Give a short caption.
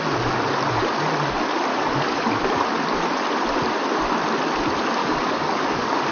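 Shallow rocky creek running over stones: a steady rush of flowing water.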